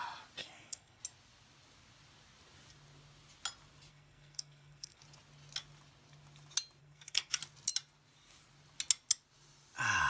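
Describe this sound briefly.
Scattered light clicks and clinks of tools and parts being handled, several in quick succession in the later half.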